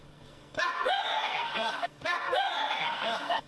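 A short laugh sounding three times in a row, about a second and a half apart, each repeat the same shape and cut off sharply before the next, like a looped laugh clip.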